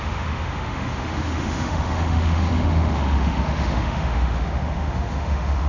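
Wind buffeting the microphone: an unsteady low rumble that grows stronger about two seconds in.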